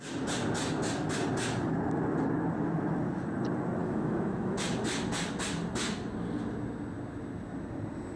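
A mechanical replugging machine for seedling plug trays running with a loud steady mechanical din. Twice, a quick run of about five short sharp hissing clicks, roughly four a second, rises above it.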